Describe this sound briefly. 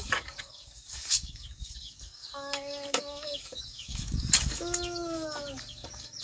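Chickens clucking and calling.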